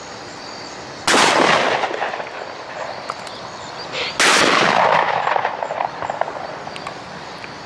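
Two shotgun shots about three seconds apart, each a sharp crack that trails off over half a second or so.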